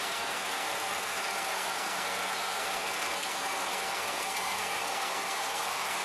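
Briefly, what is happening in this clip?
Rice combine harvester running and cutting rice close up: a loud, steady drone of engine and machinery, with a few faint steady whines over it.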